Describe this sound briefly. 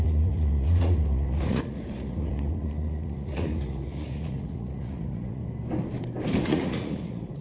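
Vintage Otis traction elevator.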